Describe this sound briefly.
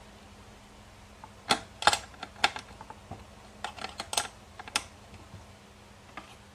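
Irregular light clicks and knocks of wires, connectors and the box being handled as red power leads are pushed into a small project enclosure.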